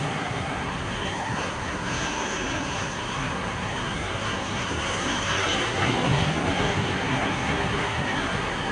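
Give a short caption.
Honda Click 125i scooter on the move: its engine running steadily under wind and road noise.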